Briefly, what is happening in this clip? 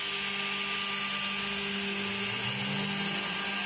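HOLZ-HER Arcus 1334 edgebanding machine running.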